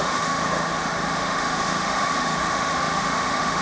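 AŽD 71 level-crossing warning signal's classic electric bell ringing steadily while the barriers are down, with a waiting car's engine idling underneath.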